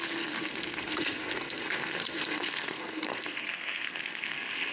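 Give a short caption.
Electric stand-up scooter riding toward the camera on a gravel road.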